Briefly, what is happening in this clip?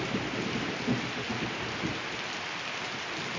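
Steady rain with rolls of thunder.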